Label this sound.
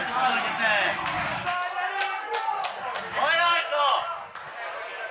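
football players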